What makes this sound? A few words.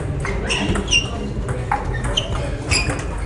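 table tennis ball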